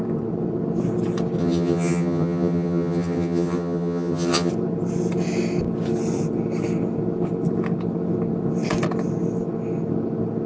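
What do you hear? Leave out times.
Sparse light clicks and taps of tweezers, tools and small plastic model parts handled on a cutting mat.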